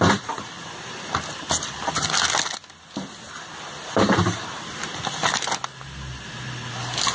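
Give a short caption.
Irregular crinkling and knocking as packaged products are handled: plastic supplement bottles picked up and set down among plastic-wrapped items.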